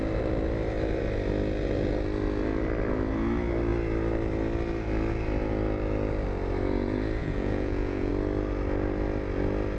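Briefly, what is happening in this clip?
Yamaha WR450F supermoto's single-cylinder four-stroke engine pulling steadily through a long wheelie.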